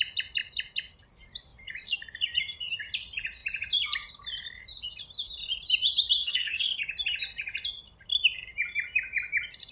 Coswig (Anhalt), Deutschland - Kliekener Aue - Vogelstimmen
Die Kliekener Aue ist ein Naturschutzgebiet in der Elbaue nahe Wittenberg - Seen, Feuchtgebiete, Wiesen, Erlenbruchwald. Man hört den Gesang einer Nachtigal und immer wieder den gleichmäßigen Ruf eines Zilpzalps.
Sachsen-Anhalt, Deutschland, 29 April 2022, 17:20